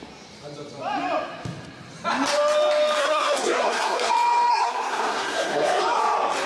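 Several people shouting and calling out over each other on a football pitch, starting suddenly and loudly about two seconds in with a sharp knock, then carrying on.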